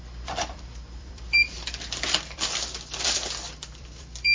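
Handheld barcode scanner at a checkout beeping twice, a short high beep about one and a half seconds in and another near the end. Between the beeps, rustling and handling noise as the items are picked up and scanned.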